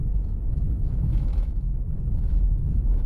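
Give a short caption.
Cabin sound of a 1989 Citroën XM: a steady low rumble of engine and road for most of the time.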